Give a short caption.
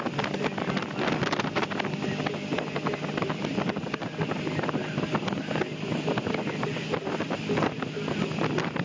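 Motorboat engine running steadily at speed, with wind buffeting the microphone.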